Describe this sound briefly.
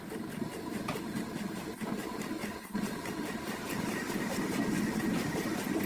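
Wood lathe running while a turning tool cuts into a spinning segmented wood blank, a steady scraping, rattling noise over the motor.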